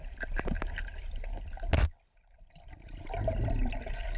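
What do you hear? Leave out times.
Underwater water noise from a snorkeler swimming, picked up by a submerged GoPro.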